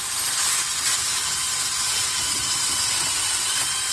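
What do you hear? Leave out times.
Cordless drill running steadily, spinning a dryer-vent cleaning brush on flexible rods inside a lint-clogged dryer exhaust duct, with a constant high whine. The duct is packed with lint and gives zero airflow.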